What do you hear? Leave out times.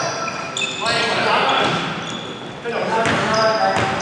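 Indoor basketball game on a wooden court: the ball bouncing and players' voices shouting, echoing in a large hall.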